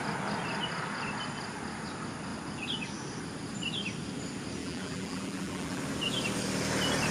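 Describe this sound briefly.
Outdoor ambience of small birds chirping over a steady low hum of distant traffic.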